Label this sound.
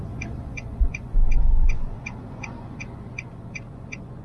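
ticking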